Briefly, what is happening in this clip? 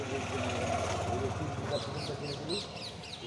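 People talking.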